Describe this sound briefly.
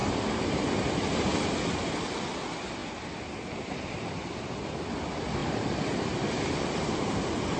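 Sea waves breaking among dark rocks and washing up a sandy beach.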